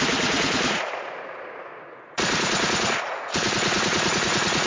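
M240B 7.62 mm belt-fed machine gun firing three bursts of rapid automatic fire: about a second of fire whose echo dies away, a short burst a little past two seconds in, and a longer burst from about three and a half seconds in.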